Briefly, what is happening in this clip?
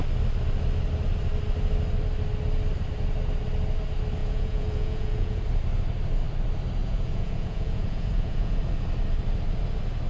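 Ashok Leyland GSRTC bus engine and road noise heard from inside the driver's cab while cruising at speed, a steady low drone with a faint whine coming and going.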